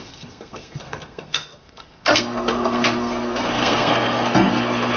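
A Central Machinery benchtop drill press, belt-set to about 650 RPM, starts abruptly about two seconds in after a few faint clicks, then runs steadily with a motor hum, spinning a light foam-and-PVC laser rig in its chuck.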